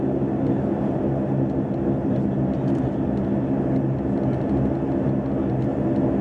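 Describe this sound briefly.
Jet airliner's engines running steadily, heard inside the passenger cabin: a constant hum of several low tones over a rumble as the plane rolls slowly onto the runway.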